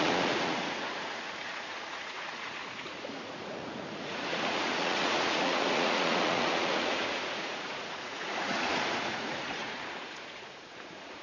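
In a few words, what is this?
ocean waves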